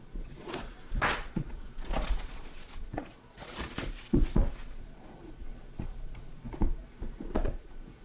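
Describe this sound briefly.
Trading cards in hard plastic holders and a cardboard box being handled on a tabletop: light clicks and knocks as cases are set down, with sliding, rustling scrapes between them.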